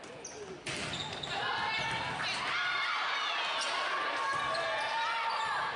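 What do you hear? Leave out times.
Volleyball rally in an echoing gymnasium: several sharp smacks of the ball being served, passed and hit, over continual shouting and calling from players and spectators.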